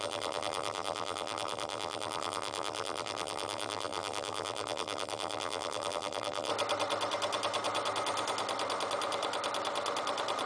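Milling machine spindle turning a fly cutter over steel rail, the table wound back slowly by hand so the tip takes a light finishing pass. A fast, even clatter over a steady motor hum.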